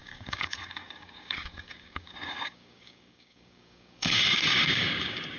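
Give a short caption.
Tannerite detonating.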